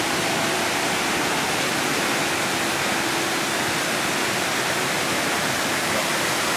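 Steady, even rushing noise with no distinct events, and a faint steady hum beneath it.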